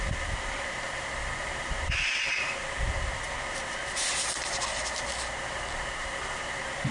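Short bursts of bird calls, one about two seconds in and a higher one about four seconds in, over faint low thumps.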